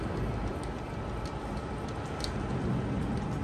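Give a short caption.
Jungner US-450 tool and cutter grinder running with a steady, even noise as its wheel head is traversed vertically.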